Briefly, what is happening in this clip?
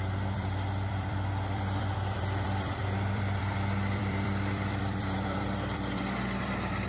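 Farm tractor's diesel engine running steadily while pulling a Krone mower through standing grass.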